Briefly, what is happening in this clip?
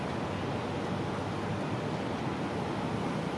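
Steady rumble of an SRT THN-class diesel railcar set running along the track as it draws away.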